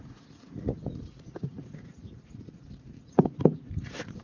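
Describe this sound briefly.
Hands working plastic pipe fittings and green hose onto a barbed nipple.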